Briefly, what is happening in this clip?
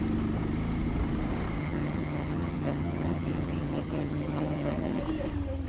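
Motorcycle engine running steadily while the bike rides over a rough stony dirt track.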